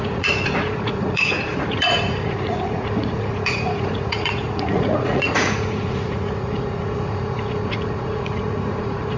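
Metal spoon clinking and scraping against a white ceramic bowl while scooping vegetables: about half a dozen sharp, ringing clinks in the first six seconds, then quieter.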